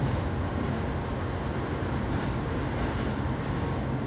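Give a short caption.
Bus running under way, heard from inside the passenger saloon: a really loud, steady low engine drone.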